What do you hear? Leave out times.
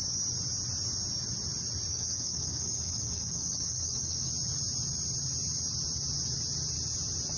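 Continuous high-pitched chorus of singing insects in a garden, gently swelling and fading.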